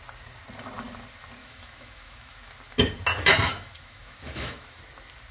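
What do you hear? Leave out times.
Chopped onion sizzling in oil in a nonstick wok.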